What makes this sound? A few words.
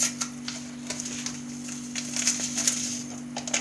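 paper sachet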